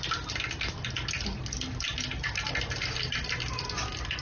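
Fenugreek seeds sizzling and crackling in heating oil in a steel pot: a rapid scatter of small pops over a low steady hum, as the oil comes up to heat for tempering.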